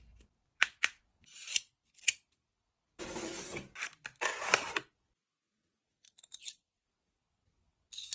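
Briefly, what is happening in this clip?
Metal belt buckles and a cardboard box being handled: scattered sharp clicks and taps of metal being picked up and set down.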